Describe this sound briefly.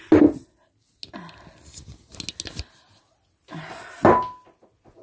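Stainless-steel stand-mixer bowl knocked down onto the work surface as it is handled and turned upside down.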